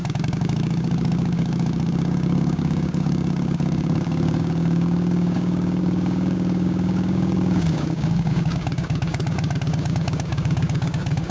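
V-twin motorcycle engine running through true dual crossover exhaust pipes with long fishtail slip-on tips. The exhaust note climbs slowly under a held throttle, then drops back to idle about seven and a half seconds in.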